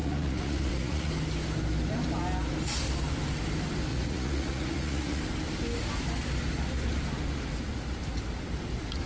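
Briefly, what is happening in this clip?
Steady din of heavy rain mixed with road traffic, a deep rumble underneath, with a few sharp clicks.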